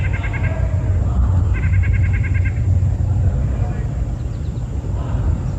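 Two short, rapid, pulsed animal trills about a second apart, at roughly a dozen notes a second, over a steady low outdoor rumble.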